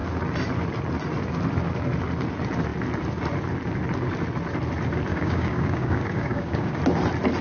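Maggi noodles boiling in a saucepan: a steady bubbling hiss, with a couple of light clicks near the end.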